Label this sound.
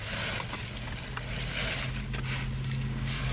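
rustling clothing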